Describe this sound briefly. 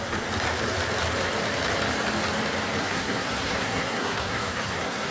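OO gauge model train running on the layout track: a steady rumble of motor and wheels rolling over the rails, with a few faint clicks.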